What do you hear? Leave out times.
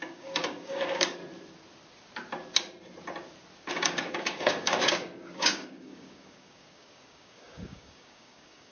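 Belt pulley shift lever and linkage on an Allis-Chalmers tractor being worked by hand, with the engine off.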